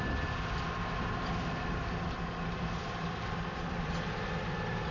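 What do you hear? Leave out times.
Cat Challenger 55 tracked tractor's diesel engine running steadily under load as it pulls a disk and packer through the soil.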